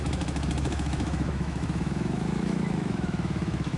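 Motorcycle engine running while being ridden, its pitch and loudness swelling up and falling back around the middle.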